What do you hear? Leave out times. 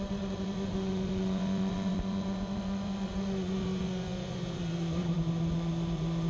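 Kawasaki ZX-6R's inline-four engine pulling on the move.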